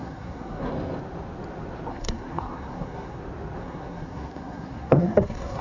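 A man drinking from a mug against a steady background hiss: small knocks and rustles of handling, a sharp click about two seconds in, and two short low throat sounds near the end.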